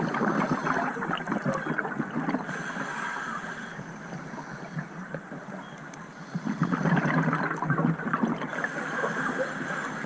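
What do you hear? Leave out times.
Scuba regulator breathing recorded underwater.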